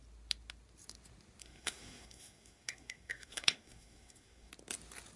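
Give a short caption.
Small plastic clicks and taps as cosmetic tubes, a makeup pencil and a lip balm, are uncapped and handled: a scattered run of sharp clicks.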